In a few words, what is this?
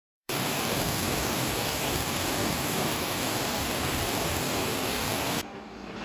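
rain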